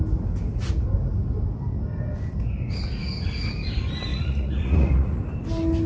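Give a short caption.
Outdoor background ambience.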